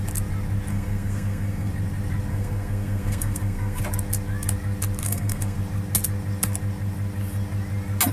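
Computer keyboard keys clicking in short runs as code is typed, over a steady low hum that is the loudest sound throughout.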